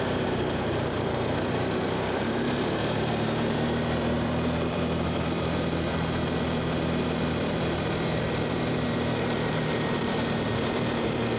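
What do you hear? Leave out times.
Motorcycle engine running while riding, its pitch shifting up and down several times.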